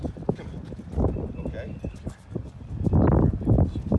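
A dog's claws and a man's shoes tapping and scuffing on a concrete driveway as they step and turn, with a louder burst of noise about three seconds in.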